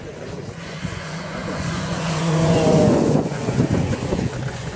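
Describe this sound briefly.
Large electric Extra 330 aerobatic model airplane with a variable-pitch propeller making a low pass.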